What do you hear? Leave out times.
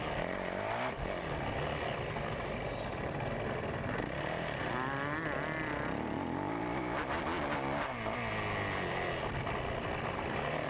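Yamaha YZ450F four-stroke single-cylinder motocross engine heard close up from on board, revving hard up and down again and again as the throttle is worked through the corners and jumps of a dirt track.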